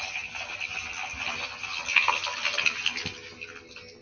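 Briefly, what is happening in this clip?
Tamarind water poured in a steady stream into a metal pan, splashing over the tempered spices.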